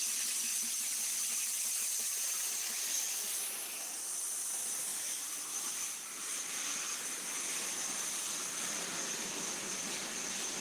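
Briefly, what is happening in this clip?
Steam-hauled passenger train approaching and running through at speed.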